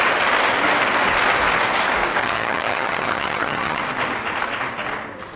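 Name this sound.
audience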